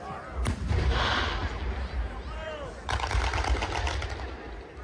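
Fireworks going off: a single sharp bang about three-quarters of half a second in, followed by about a second of crackling, then a rapid string of bangs about two and a half seconds in.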